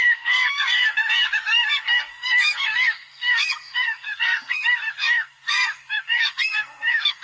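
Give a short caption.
A flock of gulls calling, many squawking calls overlapping.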